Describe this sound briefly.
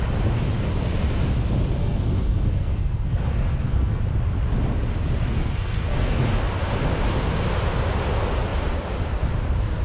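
Wind buffeting the microphone over the rushing bow wash of a sailing brigantine under way.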